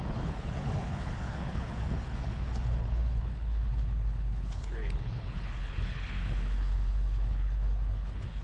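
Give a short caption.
Mazda Miata driven with the top down on a wet road: wind buffeting the microphone and road and tyre noise.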